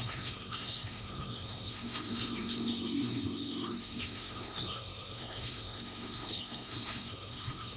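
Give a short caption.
Steady high-pitched drone of forest insects.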